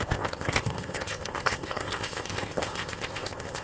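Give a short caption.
A man gulping water straight from a glass bottle, a quick steady run of swallows and glugs as he drains it.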